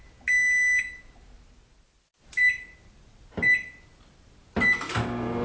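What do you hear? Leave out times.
Microwave oven being set and run. About nine key presses each give a short beep.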